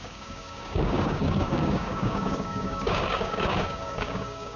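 Steady rain with two cracks of thunder, one about a second in and another about three seconds in, each rumbling away.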